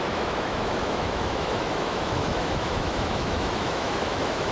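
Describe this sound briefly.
Steady loud rushing noise with no speech.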